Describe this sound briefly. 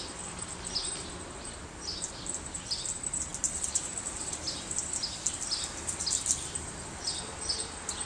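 Small birds chirping over and over in short, high calls, over a steady low background rumble.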